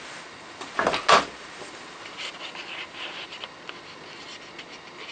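A couple of soft taps, then one sharp knock about a second in, followed by faint scattered clicks and rustling of handling.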